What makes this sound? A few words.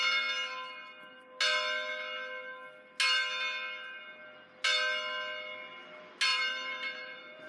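church bell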